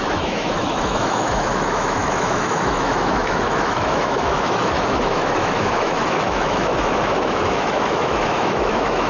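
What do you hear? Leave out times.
Shallow rocky creek rushing over stones and small cascades close by, a steady, fairly loud rush of water. Its tone shifts abruptly a few times as the footage cuts between spots along the stream.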